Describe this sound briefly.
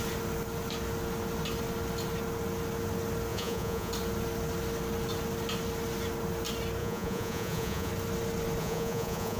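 A spatula clicks and scrapes against a wok at irregular moments while shredded cabbage and carrot are stir-fried, over a steady hiss of frying and a low hum.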